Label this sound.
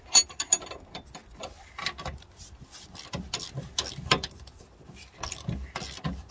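ratchet wrench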